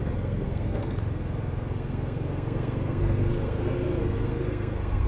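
Motorcycle engine running steadily at low road speed, a continuous low rumble with road noise.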